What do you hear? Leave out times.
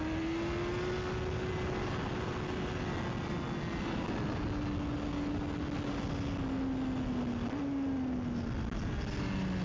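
Sport bike engine heard from the rider's onboard camera, with wind rush over the microphone.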